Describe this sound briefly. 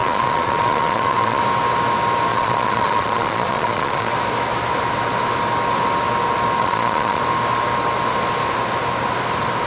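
Steady mechanical droning with a thin constant whine, like a large hall's ventilation.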